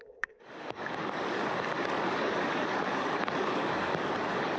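Fast-flowing creek water rushing steadily, coming in about half a second in after a few faint ticks and one sharp click.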